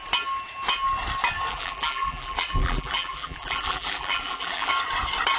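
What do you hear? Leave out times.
Small metal blades chipping at an asphalt road surface by hand.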